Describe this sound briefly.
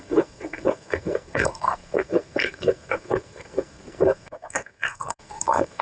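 Close-miked chewing and biting of a thick cookie: rapid small crunches and crackles in quick runs, with two brief breaks.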